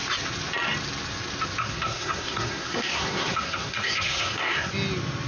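Mee goreng noodles sizzling in a hot wok while a metal ladle stirs and tosses them, with scattered scrapes and clanks of the ladle against the wok.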